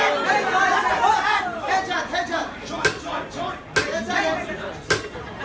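Voices and chatter from the crowd, with three sharp smacks about a second apart in the second half: boxing gloves landing punches.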